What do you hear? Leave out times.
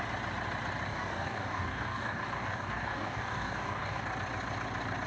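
Caterpillar D4 crawler tractor's diesel engine idling steadily.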